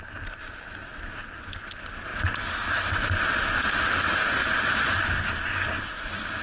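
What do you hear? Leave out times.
Snowboard sliding and carving through snow at speed: a steady hiss and scrape that swells and fades with the turns, with wind on the microphone.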